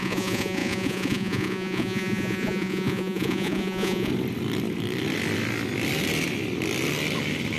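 Several small underbone motorcycle engines running and revving on a dirt track, their pitch rising and falling as riders throttle up and ease off.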